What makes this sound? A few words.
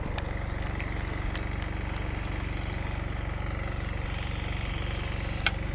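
ambience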